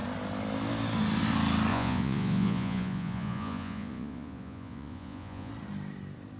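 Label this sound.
minibike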